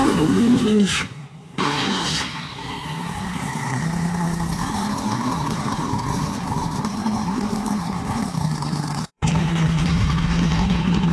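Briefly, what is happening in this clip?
Twin-turbo Chevy Nova drag car's engine at the starting line.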